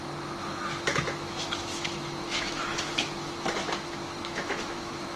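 Scattered light clicks and taps from jumper wires and a potentiometer being handled and pushed into a breadboard, over a steady hum.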